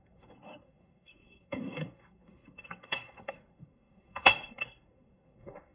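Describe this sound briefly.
Hands handling aluminium plates and parts on a small robot chassis.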